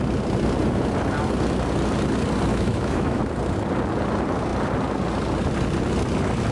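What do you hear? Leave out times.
A small motorboat's engine running steadily as the boat travels through the water, with wind noise on the microphone.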